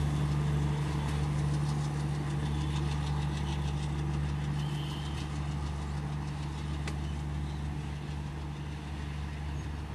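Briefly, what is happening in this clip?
A departing passenger train's Alco diesel locomotive, its engine running with a steady low drone that fades steadily as the train pulls away.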